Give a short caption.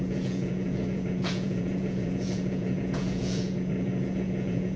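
Steady low hum of a household appliance motor, with a constant drone. A few faint, brief swishes are heard over it.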